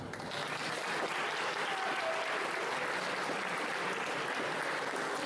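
Audience applauding: scattered claps swell into steady, full applause within the first second.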